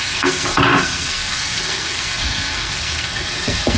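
Onion-and-spice masala with freshly added tomato pieces sizzling in oil in a wok while a wooden spoon stirs it, scraping and knocking against the pan. One loud knock about half a second in, with a few lighter knocks near the end.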